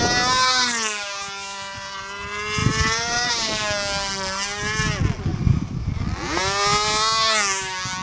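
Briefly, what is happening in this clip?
Small glow-fuel model airplane engine of a Guillotine control-line combat plane running at high speed in flight.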